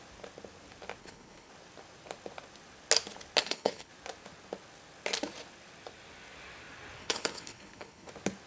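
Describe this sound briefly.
Cardboard jigsaw puzzle pieces tapping, clicking and sliding on a wooden tabletop as they are handled and pressed into place. The clicks come at an irregular pace with light rustling between them.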